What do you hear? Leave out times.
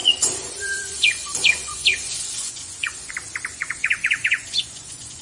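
Small birds chirping and trilling.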